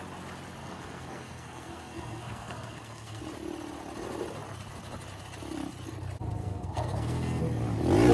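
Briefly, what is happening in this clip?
Syx Moto 125cc pit bike's single-cylinder four-stroke engine under the rider, revving up and down through the gears, its pitch climbing and dropping repeatedly.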